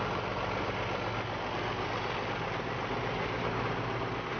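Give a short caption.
John Deere 4630 tractor's six-cylinder turbocharged diesel engine running steadily.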